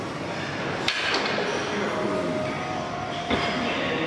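Gym noise with a steady rumble and faint voices, broken by two sharp clanks, about a second in and near the end, from a weight machine being worked through its reps.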